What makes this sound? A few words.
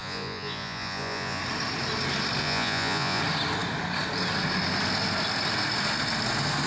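vehicle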